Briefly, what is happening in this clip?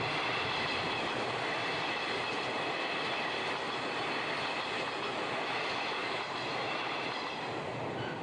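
Hanshin Railway red-and-cream electric train running past at close range: wheels on rail and motor noise. A loud stretch starts and cuts off abruptly early on. After a quieter spell with a steady whine.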